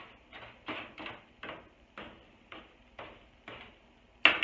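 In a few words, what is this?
spatula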